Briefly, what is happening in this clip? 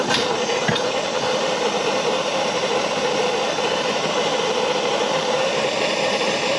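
A few sharp clicks.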